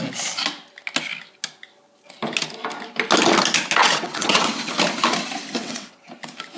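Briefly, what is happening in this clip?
Plastic toy dollhouse furniture and dolls being handled and moved about on a wooden floor: irregular clattering, clicking and rubbing in clusters.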